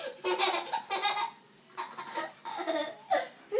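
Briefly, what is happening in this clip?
A young boy laughing hard in several bouts of giggles, with short breaks between them.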